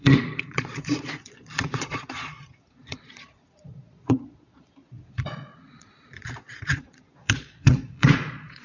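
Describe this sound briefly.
Raw chicken breast being handled and sliced with a knife on a wooden cutting board. Sharp knocks against the wood come in groups of two or three, with soft scuffing and rustling of the meat between them.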